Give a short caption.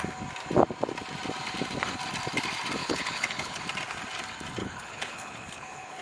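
WPL D12 1/10-scale RC Suzuki Carry mini truck driving over paving bricks: its electric motor and gears whine steadily, with scattered clicks and knocks from the tyres and chassis on the uneven paving.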